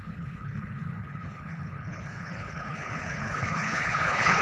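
Road traffic: a steady low rumble, with a passing vehicle growing louder from about halfway through and loudest at the end.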